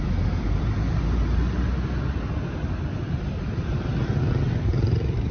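Steady low rumble of road traffic, heard from a vehicle moving along a city street with motorbikes and trucks.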